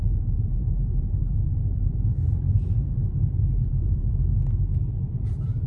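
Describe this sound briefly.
Steady low rumble of road and engine noise heard from inside a moving car's cabin, with a few faint clicks scattered through it.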